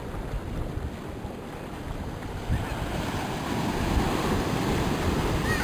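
Sea surf washing in the shallows, a steady rushing wash with wind buffeting the microphone; the wash grows louder about halfway through.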